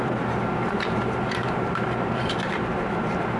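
Hard plastic phone cases being handled: a scattering of light clicks and taps as a cased HTC One is set down and a grey OtterBox case is picked up.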